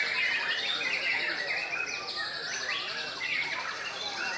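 White-rumped shamas singing together, a dense, unbroken tangle of varied whistles and chirps, several songs overlapping.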